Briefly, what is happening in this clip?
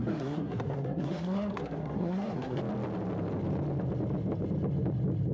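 Vehicle engine running with no exhaust system, open where the pipes were cut off at the catalytic converters.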